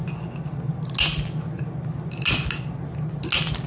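Hand nippers biting scrap sheet glass into long, skinny shards: three sharp snaps roughly a second apart.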